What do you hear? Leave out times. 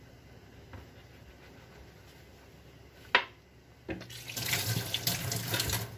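A kitchen knife striking a cutting board in a few separate cuts.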